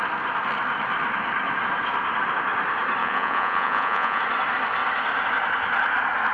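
N-scale model train running along the track, heard from the camera car it carries: a steady, even rushing noise with no clear rhythm.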